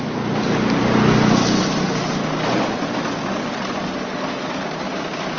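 Outdoor street ambience on a wet road: a steady hiss that swells into a louder rumble about a second in, then settles back.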